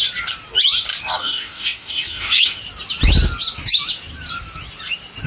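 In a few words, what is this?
parakeet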